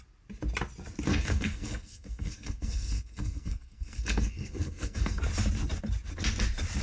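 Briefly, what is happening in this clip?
Loose wooden beehive frame pieces knocking and rubbing against each other and the cardboard box as they are handled, a run of irregular knocks and scrapes.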